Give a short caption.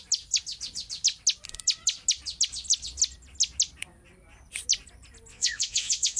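Bar-winged prinia (ciblek) singing loudly.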